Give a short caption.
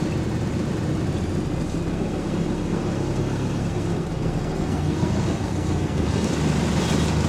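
Go-Ahead London bus WS116 under way, heard from on board: its engine runs steadily beneath a clatter of rattling interior parts.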